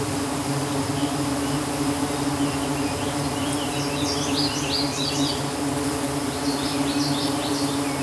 South Frontenac, ON, Canada - Black Locust tree with bees & birds
An enormous black locust tree covered in white blossoms, being enjoyed by thousands of bees. Zoom H2n underneath tree, facing upwards. Birds sing. An airplane passes. Screen doors are heard in the distance.
June 2016